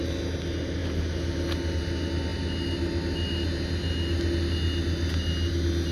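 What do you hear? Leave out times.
Compact tractor engine running steadily, growing a little louder after the midpoint.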